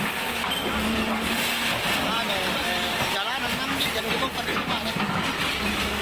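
Tracked hydraulic excavator demolishing a building: its diesel engine running under a dense, steady din of the structure being torn apart. People's voices are heard over it.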